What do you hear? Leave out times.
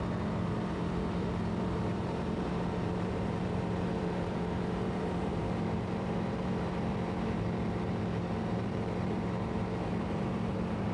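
Light aircraft's piston engine and propeller opened up to full power for a short takeoff.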